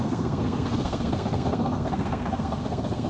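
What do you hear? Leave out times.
BR Standard three-cylinder Pacific 71000 Duke of Gloucester working hard at the head of a train. Its exhaust and running gear make a loud, steady, continuous noise.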